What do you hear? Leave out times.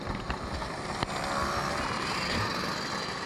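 A procession of Vespa scooters riding past one after another, their small engines overlapping and rising and falling in pitch as each machine goes by.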